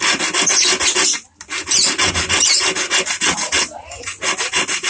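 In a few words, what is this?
hand file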